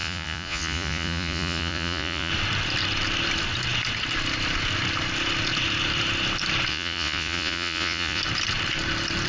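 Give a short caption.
Honda CRF dirt bike's single-cylinder four-stroke engine running at low speed, its note rising and falling with small throttle changes as the bike picks its way over loose rocks, with scattered clicks.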